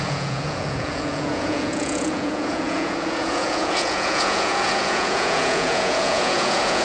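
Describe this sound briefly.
A pack of super trucks racing on a short oval, their engines running hard at full racing speed. The sound is loud and bright as the field passes close, dulls as it goes round the far side.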